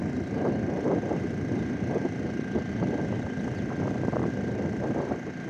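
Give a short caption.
Small boat motor running steadily as an inflatable boat moves across calm water, with a steady high tone and uneven wind noise on the microphone.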